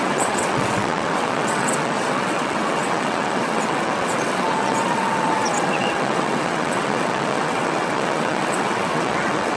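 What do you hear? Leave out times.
Steady rush of a shallow river running over rocks, with faint high bird chirps now and then.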